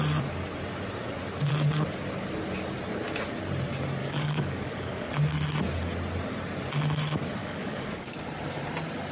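Stick (arc) welding on a steel socket cup of a steering rack end: five short bursts of arc crackle, each about half a second, each with a low electrical buzz from the welder. These are quick tack welds struck one after another.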